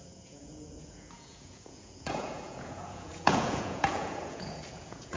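Badminton rackets striking a shuttlecock in a doubles rally: a string of sharp hits about a second apart, starting about two seconds in, each echoing briefly around a large hall.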